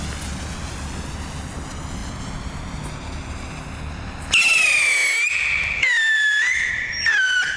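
Three-stage whistle rocket: the fuse hisses steadily, then about four seconds in three loud whistles follow one after another, each falling in pitch, one for each stage.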